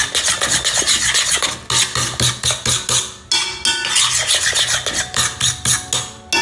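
Metal spoon stirring and scraping a thick cheese-and-flour batter in a mixing bowl, in quick repeated strokes. The strokes ease off briefly about three and a half seconds in and stop near the end.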